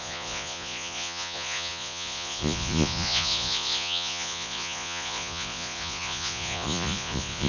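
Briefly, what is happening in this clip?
Water trickling and splashing steadily as a small garden stream pours off the lip of a pond liner into a pond.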